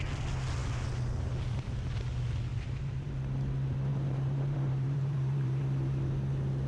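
Motorboat engine running steadily at speed as a steady low hum, with water rushing past and wind on the microphone.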